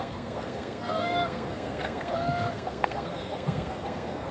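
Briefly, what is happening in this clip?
Canada geese honking.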